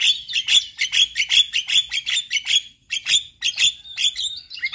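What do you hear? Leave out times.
Male Javan myna singing.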